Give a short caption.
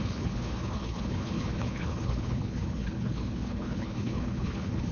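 Boiling water poured from a small pot into a hot pan of oil-fried seasonings and tomatoes, the liquid bubbling in the pan, with a few light clicks.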